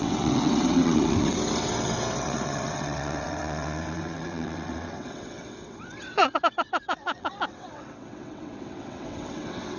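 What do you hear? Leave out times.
Small go-kart engine running, its pitch rising and falling with the throttle.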